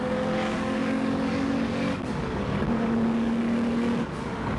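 Turbocharged 3.2-litre V6 of a 1997 Acura NSX running under load, heard from inside the cabin. Its note holds nearly steady, with two short breaks about two and four seconds in where the pitch drops.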